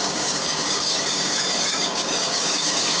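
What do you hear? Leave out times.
Wire whisk scraping and rasping round a pan, beating powdered sugar into a warm mixture on the stove; steady, with a few short pauses.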